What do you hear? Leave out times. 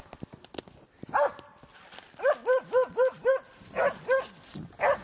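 Spitz hunting dog barking at quarry during a badger hunt.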